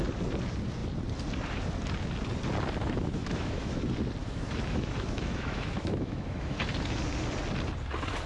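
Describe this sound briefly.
Wind rushing over an action camera's microphone at speed on a downhill mountain bike run, with tyre roar on dirt and several sharp knocks and rattles from the Scott Gambler downhill bike over rough ground.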